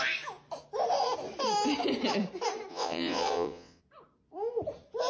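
Young children laughing hard in peal after peal, with a short pause about three and a half seconds in.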